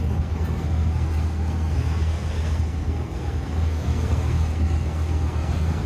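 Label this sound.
motorboat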